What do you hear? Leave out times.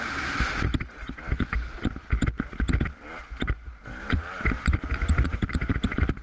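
Off-road motorcycle ridden hard over a rocky trail.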